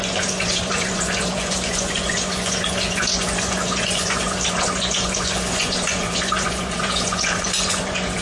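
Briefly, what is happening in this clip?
Hot oil sizzling and crackling around wonton-wrapped tacos frying in a pot.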